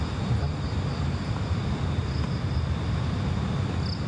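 Steady loud rushing noise with a low rumble, and a steady high-pitched hum above it.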